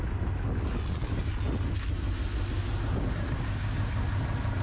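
Granular fertilizer pouring from a slit big bag onto the grid of a spreader hopper, a steady hiss that swells about a second in, over the steady hum of a tractor engine idling.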